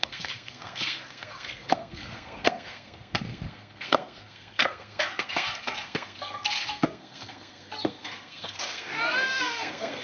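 Scattered sharp knocks and clinks at irregular intervals, under scattered voices of adults and children. The voices grow louder and busier near the end.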